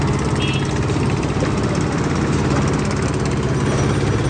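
A boat's engine running steadily with a fast, even pulse.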